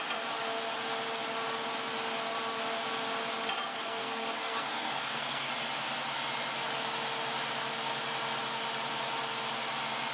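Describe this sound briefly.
Two-stage plastic recycling extruder running.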